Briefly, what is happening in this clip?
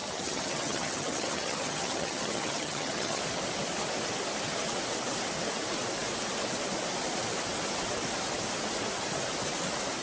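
Fast river rushing over rocks in white-water rapids.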